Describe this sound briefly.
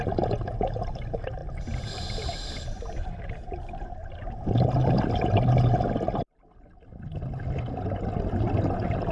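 Scuba diver breathing underwater through a regulator.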